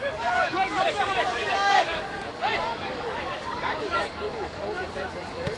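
Several voices shouting and calling out over one another during a soccer match, with one shout falling in pitch right at the start.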